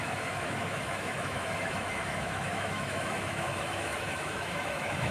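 A steady low mechanical hum with an even hiss over it, like a running engine.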